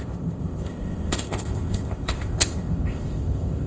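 A few scattered light clicks and taps of a small titanium cook pot and its contents being handled, the sharpest a little past halfway. A steady low background hum runs underneath.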